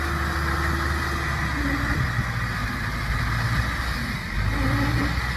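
Engine of a tracked rice carrier running steadily as the carrier, loaded with sacks of rice, crawls along a dirt track.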